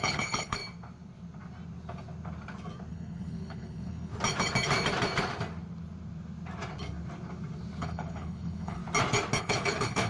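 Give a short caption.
Hydraulic rock breaker on a Tata Hitachi excavator hammering a rock face in bursts of rapid blows, over the steady hum of the excavator's diesel engine.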